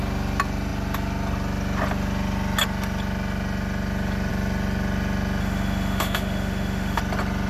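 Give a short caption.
An engine running steadily at idle, with scattered sharp clicks and knocks from work going on around it.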